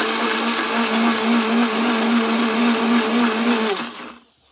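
Electric blender running at a steady hum, churning chopped lime and garlic in liquid. About four seconds in it is switched off and the motor winds down to quiet.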